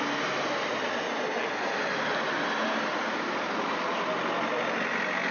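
Cars driving slowly past on the road, a steady rush of tyre and engine noise that swells near the end as a lowered VW estate car approaches.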